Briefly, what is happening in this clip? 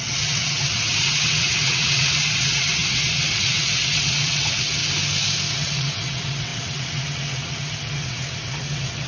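Onion, tomato and spice paste sizzling as it fries in oil in a nonstick pan while it is stirred with a wooden spatula.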